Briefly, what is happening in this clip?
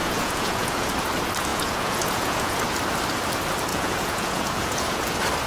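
Steady rain falling: a constant hiss with many small drop ticks scattered through it, and a few louder single drop hits standing out.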